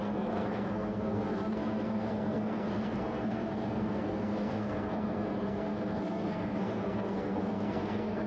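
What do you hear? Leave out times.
A pack of tunnel-hull racing powerboats running flat out together, their engines making a loud, steady drone of many layered tones.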